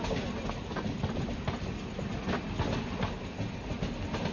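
A train running past, its wheels clattering fast and irregularly over the rail joints.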